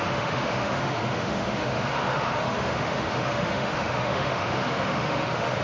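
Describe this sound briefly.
Puffs snack production line running steadily: a continuous mechanical hum with a few constant tones, from the rotating stainless-steel flavouring drum tumbling yellow maize puffs and the line's motors.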